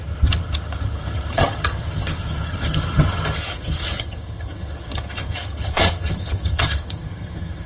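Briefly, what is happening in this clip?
Plastic bottom cover of an MSI Creator 15 OLED laptop being pried off with plastic tools, with irregular sharp clicks and snaps as the clips come loose and the case is handled.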